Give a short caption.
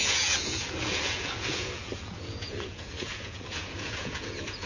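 Trapped wild hogs grunting in short, low, irregular calls inside a steel-mesh trap trailer, over a steady low rumble of wind on the microphone.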